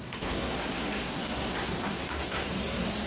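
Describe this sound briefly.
Steady rushing noise of a waterfall.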